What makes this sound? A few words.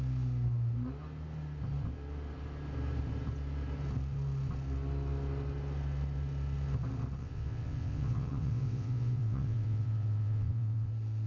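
race car engine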